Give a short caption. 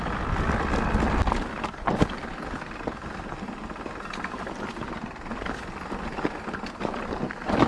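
Mountain bike ridden along a dirt trail: wind buffeting the camera microphone over tyre rumble and the rattling clicks of the bike.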